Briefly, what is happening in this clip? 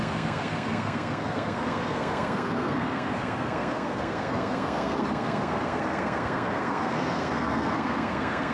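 Street traffic and a streetcar running along its track.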